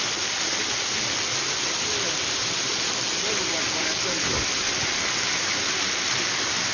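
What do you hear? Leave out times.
Waterfall.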